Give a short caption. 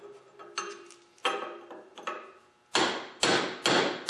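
Hammer driving a chisel against the torch-cut inner bearing race on a Honda Civic front hub held in a vise.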